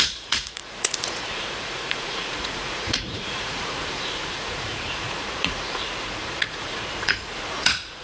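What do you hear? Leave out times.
Hammer striking a small piece of garnet-bearing rock held on a boulder, giving sharp cracks of metal on stone.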